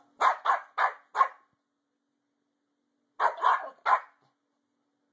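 Small Yorkshire terrier barking: a brief whine, then four quick barks in a row, and after a pause of about two seconds, three more barks.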